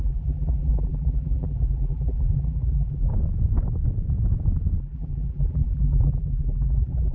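Wind buffeting the microphone of a camera rig on a parasail in flight: a steady, loud, low rumble with a few brief clicks in the middle. It dips briefly about five seconds in.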